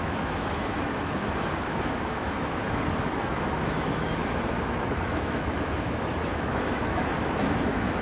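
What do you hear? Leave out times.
Several coupled Class 37 diesel locomotives running as a light-engine convoy, their English Electric engines giving a steady rumble as they pass slowly.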